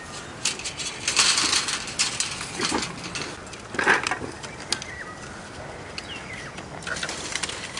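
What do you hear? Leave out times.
Dry reed stalks rustling and knocking together as they are handled and bound to a reed wall with wire, with scattered sharp clicks and a few louder rustling bursts.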